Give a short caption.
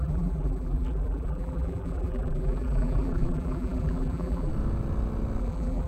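Wind rumbling on the microphone.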